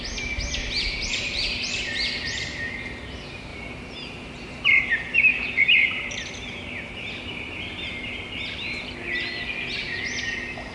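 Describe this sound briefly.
Birds chirping.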